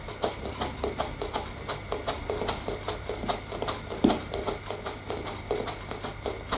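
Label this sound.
grass applicator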